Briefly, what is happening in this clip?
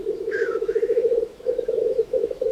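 Male black grouse lekking.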